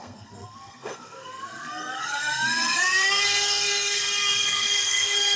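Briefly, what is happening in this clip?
Small DC electric motor spinning up when powered from a battery.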